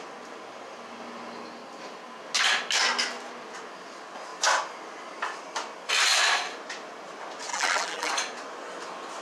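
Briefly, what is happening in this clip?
Irregular knocks, clatters and scrapes from handling electrical cable and moving about during wiring work.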